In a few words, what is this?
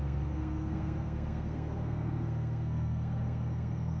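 truck engine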